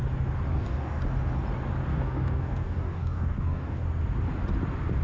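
A small motor hums steadily at a low, constant pitch under a constant hiss.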